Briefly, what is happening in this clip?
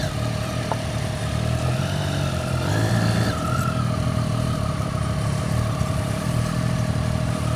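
Several sport motorcycles running at low speed and idling, their engines rising and falling in pitch as the throttles are blipped.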